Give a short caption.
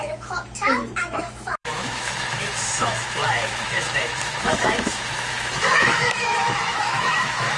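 A spoon stirring and scraping butter and minced garlic in a metal pot, with sharp clicks of the utensil against the pan.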